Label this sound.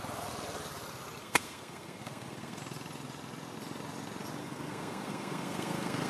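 motor vehicle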